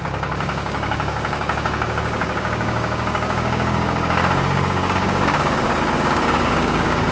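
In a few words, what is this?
tractor engine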